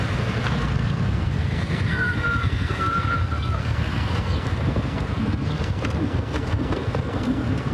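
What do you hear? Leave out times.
Motorcycle riding, heard as a steady low rumble of wind buffeting the rider's microphone over the engine.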